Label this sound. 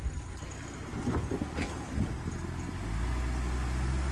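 jeep engine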